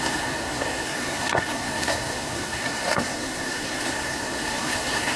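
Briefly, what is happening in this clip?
Hands working chili marinade into raw beef ribs in a metal wok: soft, wet handling sounds over a steady hiss.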